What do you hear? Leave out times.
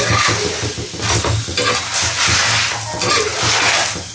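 Spatula scraping and turning a flatbread on a hot tawa griddle in repeated irregular strokes, with a light sizzle underneath.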